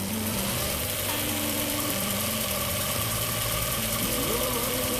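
Bafang BBSHD mid-drive e-bike motor running with no load at full assist, spinning the drivetrain with a steady electric whine and hum.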